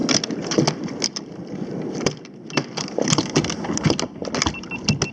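Irregular clicks and knocks as a whitemouth croaker (corvina) is handled and shifts against the plastic hull of a sit-on-top kayak.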